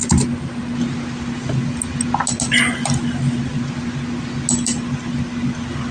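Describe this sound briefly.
Laptop keyboard and mouse clicks.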